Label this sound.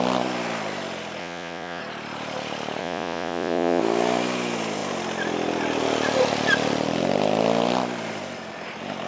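motorcycle engine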